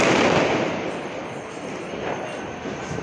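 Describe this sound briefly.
Fireworks going off: four sharp bangs.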